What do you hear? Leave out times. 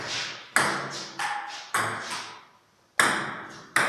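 Table tennis rally.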